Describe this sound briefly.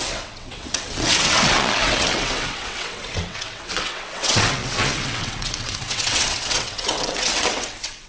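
Rummaging through cardboard boxes and plastic food packaging in a metal dumpster.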